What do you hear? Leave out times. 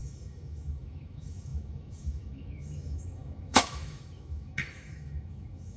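Obsession Defcon HZ7 compound bow shot.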